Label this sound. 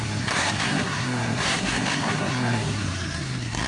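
motorcycle engine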